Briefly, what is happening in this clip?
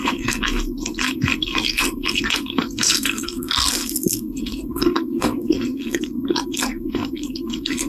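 Flaky almond-topped croissant crunching as it is torn and eaten close to the microphone.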